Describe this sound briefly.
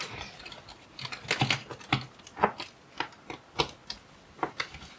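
Small screwdriver loosening the captive Phillips screws in a laptop's metal base cover: irregular light clicks and taps of the bit and screws against the case.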